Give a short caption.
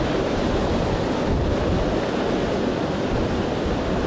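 Steady rush of a rocky mountain stream flowing over stones, with wind buffeting the microphone in low rumbles.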